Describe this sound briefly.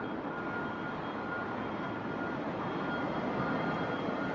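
Jet airliner engines.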